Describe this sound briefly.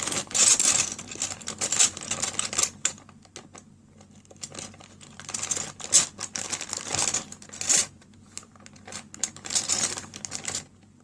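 Small hard plastic crystal-puzzle pieces clattering and rattling against each other inside a sealed plastic bag as it is squeezed and shaken.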